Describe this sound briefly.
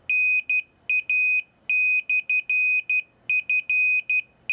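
Piezo buzzer driven by an Arduino-compatible board sending a repeating Morse code message: one steady high-pitched beep keyed on and off in short dots and longer dashes, with brief pauses between letters and words.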